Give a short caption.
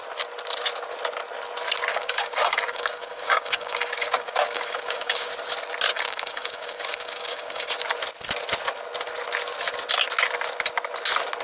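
Sulcata tortoise eating from a plate: irregular sharp clicks and crunches as its beak bites into the food, with a faint steady hum underneath.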